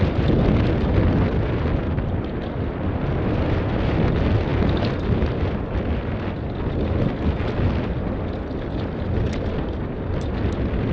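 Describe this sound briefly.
Merida mountain bike riding fast down a stony forest trail: tyres rumbling over loose rock and roots, with wind rushing on the microphone and many small sharp clicks and rattles from the bike over the rough ground.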